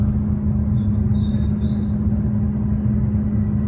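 Steady low background hum outdoors, with a faint bird twittering for about a second near the middle.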